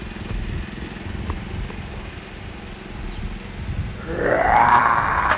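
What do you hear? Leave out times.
Low rumble of wind on the microphone.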